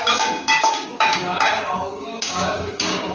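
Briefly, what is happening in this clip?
A steel spatula knocking and scraping against a steel bowl and a steel kadai in quick irregular clatter as ginger-garlic paste is scraped into the pan.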